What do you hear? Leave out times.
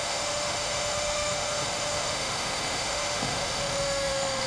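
Electric hand mixer's universal motor running flat out with its beaters whisking cream.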